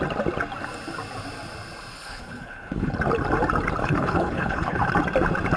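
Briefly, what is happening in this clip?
Scuba diver breathing through a regulator underwater: a hissing inhale.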